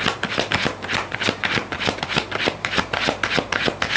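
A tarot deck being shuffled by hand: a quick, irregular run of card flicks and taps, several a second.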